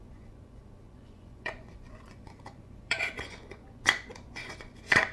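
A metal key clicking and scraping against a puzzle box as it is worked into the box's slot and the box is turned in the hands: a handful of faint, sharp clicks, the loudest about four and a half seconds in.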